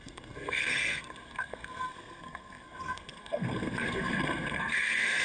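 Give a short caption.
A diver breathing through a scuba regulator.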